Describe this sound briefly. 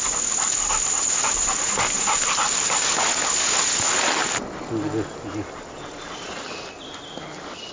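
A steady, high-pitched chorus of meadow insects (grasshoppers and crickets) with rustling through tall grass and a dog panting.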